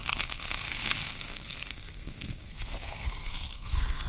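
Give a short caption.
Close-miked crunching and chewing of crispy yugwa, Korean fried glutinous-rice cookies coated in puffed rice.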